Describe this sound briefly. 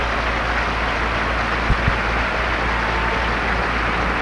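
Large stadium crowd applauding steadily, a dense even clapping that holds at one level throughout.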